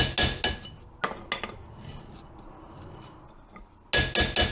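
Hammer tapping a spinning cast-iron rear brake drum on an MGB: quick runs of ringing metallic taps, several at the start, two more about a second in, and another quick run near the end. The taps seat the brake shoes against the adjuster while the brakes are set to just drag.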